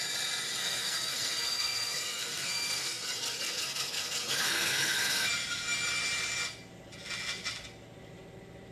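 Bandsaw blade cutting a veneered wooden paddle blank along a curved line: a steady hissing rasp of the blade through the wood over the motor's hum, loudest about four and a half seconds in. The cut stops about six and a half seconds in, and after one short burst the sound drops to faint room tone.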